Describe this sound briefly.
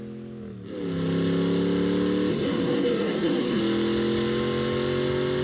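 RAM 1500's 5.7L Hemi V8 through a Borla Touring stainless exhaust, under acceleration.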